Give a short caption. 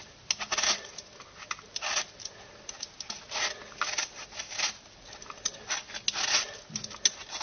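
Vegetable peeler shaving the skin off a whole apple: faint, short scraping rasps, one after another in an irregular rhythm as each strip of peel comes away.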